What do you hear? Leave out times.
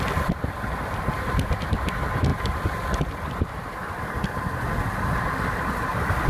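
Steady road and wind noise inside a car, with irregular low knocks and a faint steady whine.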